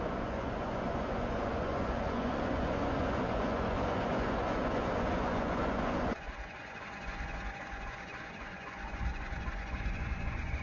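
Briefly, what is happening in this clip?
Diesel locomotive engines at a station platform.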